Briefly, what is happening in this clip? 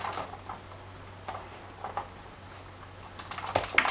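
A small kitten scrambling and playing in and around a wicker basket of toys on carpet. The sound is faint, irregular clicks, taps and scratchy rustles.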